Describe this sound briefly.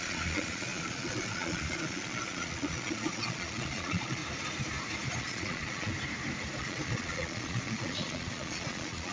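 Heavy diesel dump truck engines running steadily, with a few sharp knocks and clanks scattered through.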